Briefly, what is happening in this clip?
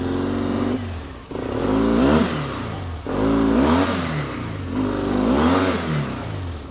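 1991 Yamaha XTZ 750 Super Ténéré's parallel-twin engine pulling through mud.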